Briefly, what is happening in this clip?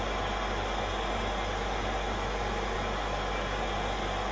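Zubr FT-P1600 1600 W heat gun running steadily on its first, lower setting (350 °C): an even rush of air from its fan with a faint steady hum.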